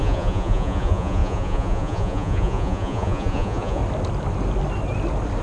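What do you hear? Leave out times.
Creek water flowing steadily and rushing out through a culvert, a continuous rushing noise with a low rumble underneath. A few short high chirps come now and then.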